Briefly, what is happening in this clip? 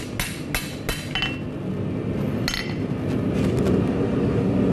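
Hand hammer striking a red-hot steel knife blade on an anvil to forge its bevel.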